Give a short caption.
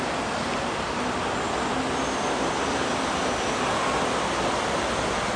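Steady, even noise of passing vehicles.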